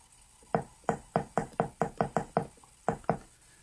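Keypad of a Danatronics EHC-09 ultrasonic thickness gauge clicking as the arrow key is pressed over and over, a quick run of about a dozen faint clicks, then two more near the end. Each press steps the displayed thickness up toward the known block thickness during calibration.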